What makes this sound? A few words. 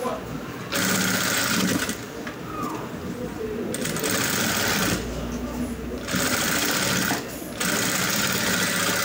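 sewing machine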